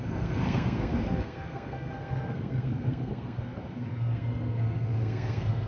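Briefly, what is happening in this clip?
Motor tricycle running steadily while under way, heard from inside the open-sided cab: a constant low engine hum with road and wind noise.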